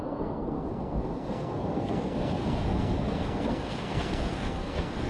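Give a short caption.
Loud, steady rushing of whitewater river rapids, with wind buffeting the microphone.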